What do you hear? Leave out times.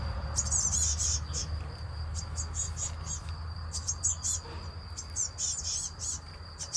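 A steady, high-pitched insect trill, with many short high chirps coming in quick clusters over it.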